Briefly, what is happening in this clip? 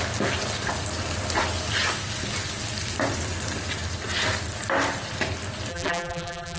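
Spatula stirring yogurt into frying onion-tomato masala in a nonstick frying pan: a steady low sizzle with irregular scrapes and taps of the spatula against the pan.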